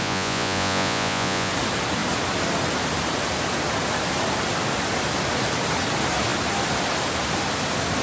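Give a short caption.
Steady rushing noise of a river in flash flood, muddy water racing at full spate, even and unbroken throughout.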